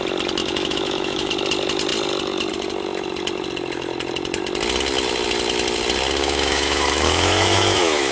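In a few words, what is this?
chainsaw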